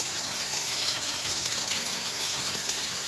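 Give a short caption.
Heavy rain falling on clay-tiled roofs: a dense, steady hiss of rain.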